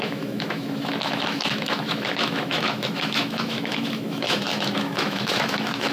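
Scissors cutting open a plastic courier pouch, the plastic crinkling in quick, irregular clicks that pick up about half a second in.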